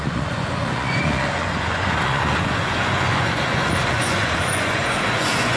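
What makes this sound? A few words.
fire truck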